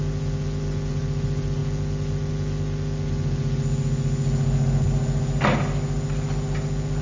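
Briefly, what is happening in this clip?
Steady electrical hum with a few sharp clicks and faint crackles.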